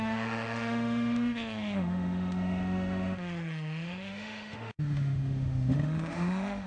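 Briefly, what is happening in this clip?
Toyota Corolla AE86 rally car's four-cylinder engine revving hard, its pitch repeatedly climbing and falling with gear changes and lifts as it drives through the stage.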